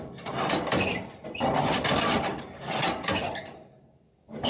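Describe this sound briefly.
A 1951 Ford side-valve four-cylinder engine being turned over by hand with the starting handle, with a bit of choke on.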